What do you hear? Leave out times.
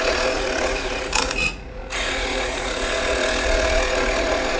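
Delta scroll saw running, its reciprocating blade cutting through a wooden block in four stretches with short breaks as the piece is turned and fed.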